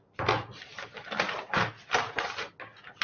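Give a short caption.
Large sheets of brown pattern paper rustling and crinkling as they are lifted and folded by hand, in a quick, irregular series of rustles.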